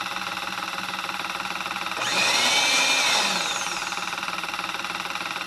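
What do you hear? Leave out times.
Milky Plant plant-milk maker running with a steady motor hum.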